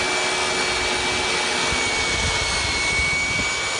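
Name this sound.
table saw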